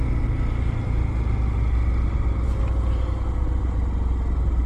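Lifan KPX250's 250cc single-cylinder four-stroke engine running steadily while the bike is ridden along at moderate road speed, with a low rumble from wind on the microphone.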